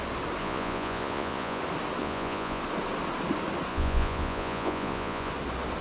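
Steady rush of river water, with a low rumble coming in about three and a half seconds in.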